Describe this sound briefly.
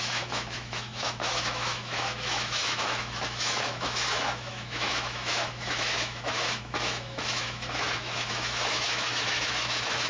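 Paper towel rubbing and scrunching as paint is wiped off a paintbrush and stir sticks, in many short irregular strokes.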